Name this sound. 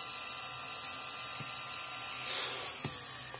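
rotary tool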